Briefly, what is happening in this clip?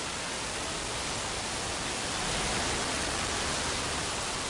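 Loud, distorted wall of noise like static, made by dozens of video soundtracks layered on top of one another into a dense din with no sound standing out.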